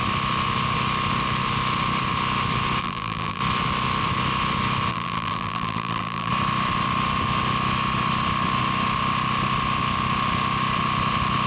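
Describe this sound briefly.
7 kW portable generator's air-cooled engine running steadily at constant speed, with a steady high whine over the engine hum.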